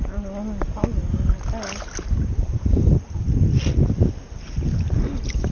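Rumbling wind and handling noise on a body-worn camera microphone over shallow creek water, with small irregular knocks and splashes as a minnow trap is worked into the current. A short bit of voice comes through under a second in.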